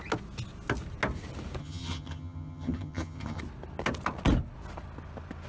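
A 2002 Fiat Punto's driver's door being unlatched and pushed open from inside, then a run of knocks and clicks as someone climbs out, and the door slammed shut about four and a half seconds in, the loudest sound. A low steady hum of the idling engine runs underneath.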